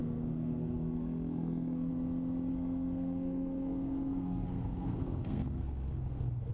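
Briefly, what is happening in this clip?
2011 VW Golf VI R's turbocharged 2.0-litre four-cylinder engine under hard acceleration, heard from inside the cabin with road and tyre noise. Its pitch rises steadily in long pulls and drops sharply several times as it changes gear and lifts off for corners.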